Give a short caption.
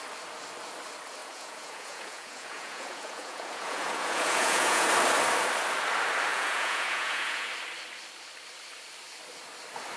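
Small Mediterranean waves washing up a pebble beach and rolling over the stones.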